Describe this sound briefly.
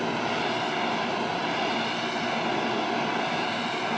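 Handheld gas torch burning steadily with a continuous roar as its flame scorches pine boards. Its tone wavers slightly as the torch is swept back and forth.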